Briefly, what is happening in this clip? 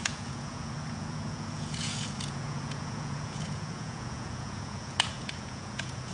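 Sharp snaps and clicks of a Daisy BB gun being fired and handled, about a dozen spread irregularly.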